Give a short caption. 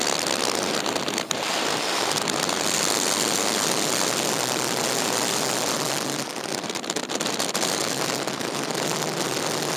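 Personal watercraft under way, its engine and the rush of water making a loud, steady noise.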